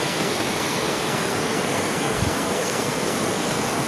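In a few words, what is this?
waterfall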